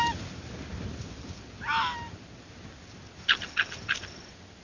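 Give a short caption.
Arctic fox cubs calling.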